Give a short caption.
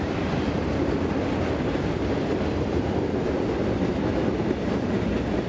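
Freight train cars rolling past, a steady noise of steel wheels on the rails.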